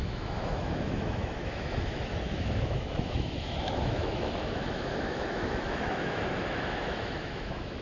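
Wind buffeting the microphone over the steady wash of surf on a beach.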